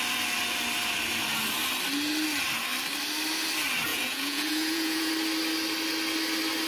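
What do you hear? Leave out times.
Electric blender with a glass jar pureeing chunks of ripe mango. After a brief pulse the motor runs steadily.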